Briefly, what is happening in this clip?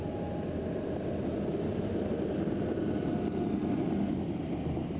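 Caterpillar D4G crawler dozer's diesel engine running as the machine moves over gravel.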